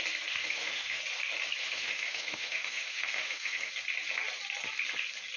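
Bay leaves and curry leaves frying in hot oil: a steady crackling sizzle with small pops.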